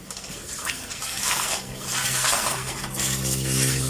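Hands swishing and splashing lettuce and spinach leaves in water in a plastic bowl in a kitchen sink, in irregular bursts. A low steady hum comes in about halfway through and grows louder.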